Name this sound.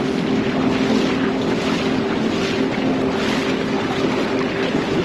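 wading footsteps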